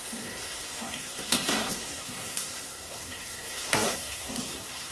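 Sliced onions deep-frying in oil in an iron kadhai, a steady sizzle, being fried until crispy. A metal spoon stirring them knocks and scrapes against the pan a few times, loudest about four seconds in.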